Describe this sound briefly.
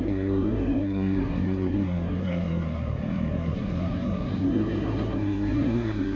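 Enduro dirt bike engine running and revving up and down as it is ridden.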